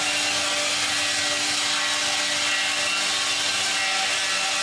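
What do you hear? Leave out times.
Twin-blade horizontal circular sawmill, its two electrically driven saw blades running and ripping lengthwise through a log: a steady motor hum under a loud sawing hiss.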